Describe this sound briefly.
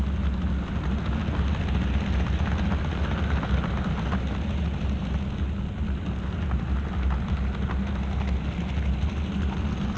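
OO gauge model train running along the track.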